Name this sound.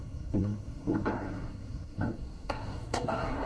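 knocks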